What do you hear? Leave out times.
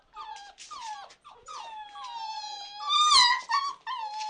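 Chocolate Labrador puppies about seven weeks old whining and yelping, high-pitched cries coming one after another.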